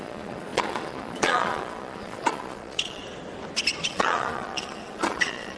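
Tennis ball struck by rackets and bouncing on a hard court during a rally: a series of sharp pops about a second apart over low steady background noise.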